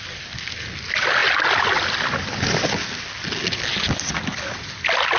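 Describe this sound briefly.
Someone wading through wet grass and shallow water: grass stems brushing and water sloshing underfoot, coming in several separate swells.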